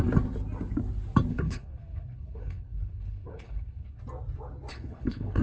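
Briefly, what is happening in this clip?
A steel road wheel is hung back on the hub studs and the lug nuts are threaded on by hand: a string of metallic clanks and clinks from rim, studs and nuts, some ringing briefly.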